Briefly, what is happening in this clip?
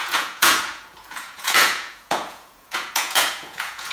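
Small hard-plastic remote-control toy car crushed under stiletto heels.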